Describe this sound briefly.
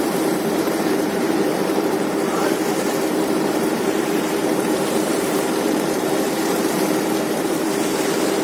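Steady drone of a research ship's deck machinery, a winch paying out cable to lower a heavy sediment corer. A couple of steady low hum tones sit over a wash of mechanical noise.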